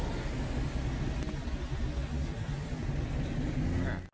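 Low, steady rumble of a car driving on a wet road, heard from inside the cabin, which cuts off suddenly about four seconds in.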